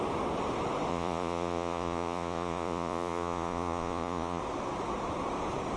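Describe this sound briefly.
Ocean surf churning and washing over lava rocks below, a steady rushing noise with no single breaker standing out.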